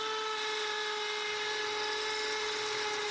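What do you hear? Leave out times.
Hand-held electric drill boring into a plastered wall. There is a short burst first.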